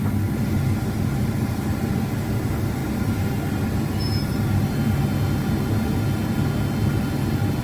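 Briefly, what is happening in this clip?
Cabin noise heard inside a Boeing 767-400ER on approach.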